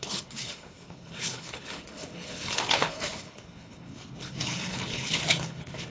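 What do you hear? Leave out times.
Pages of a paperback sticker book being turned and handled: irregular soft paper rustles and flicks.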